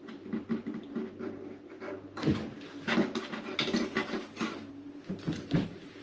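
A cat play-fighting with a hand under a cabinet: irregular scuffling and scratching of paws and claws on the wooden floor and furniture, with several louder knocks in the middle.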